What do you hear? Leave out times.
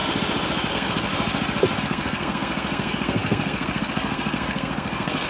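Woodland Mills portable bandsaw mill's gas engine running under load as the band blade cuts through a log, with a high hiss from the blade in the wood.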